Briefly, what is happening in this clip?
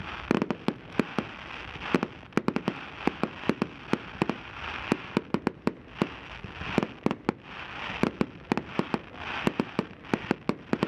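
Firework display.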